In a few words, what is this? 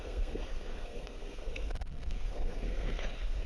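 water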